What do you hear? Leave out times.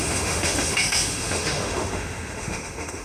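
Diesel freight locomotive approaching a grade crossing, its rumble growing.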